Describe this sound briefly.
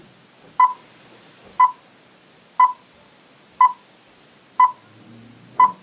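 Film countdown leader beep effect.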